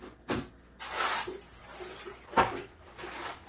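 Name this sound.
cloth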